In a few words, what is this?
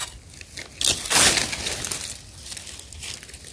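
trowel digging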